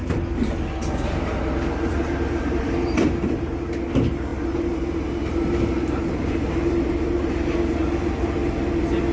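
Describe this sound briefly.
Interior of a Waggon-Union ST10 tram pulling away and running along the track.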